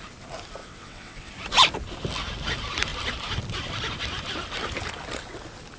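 Fishing reel being cranked quickly to wind in line, a fast rattling whir with fine ticks, starting about one and a half seconds in just after a sharp click and stopping shortly before the end.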